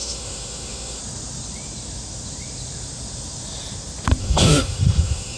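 A person's sharp cough about four seconds in, a short loud burst with a weaker one just after, over a faint outdoor background.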